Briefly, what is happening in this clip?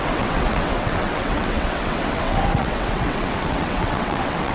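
Steady wash of ocean surf and wind on a sandy beach, with wind on the microphone.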